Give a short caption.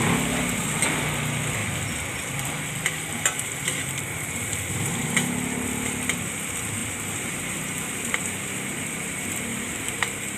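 Hot dog strips, vegetables and egg sizzling steadily in a frying pan, with several sharp clicks of a metal spatula tapping and scraping the pan as the strips are turned.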